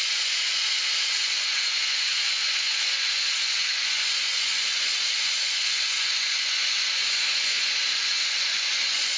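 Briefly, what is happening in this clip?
Oxy-fuel torch flame hissing steadily as it is played on a steel bar held in a vise.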